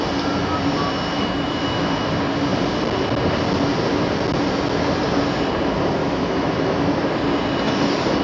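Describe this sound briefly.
R32 subway car's steady running noise heard from the car: a constant hum under a rushing noise.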